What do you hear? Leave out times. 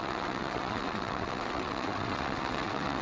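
Steady road noise inside a car driving in heavy rain: tyres running on the wet, water-covered highway and rain on the car, an even rumble and hiss.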